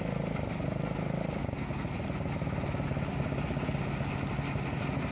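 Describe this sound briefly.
Fahr M44 combine harvester running steadily while cutting wheat: a constant engine hum together with the threshing machinery.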